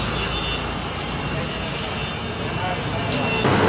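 Indistinct voices over a steady background hum, with the background changing abruptly near the end.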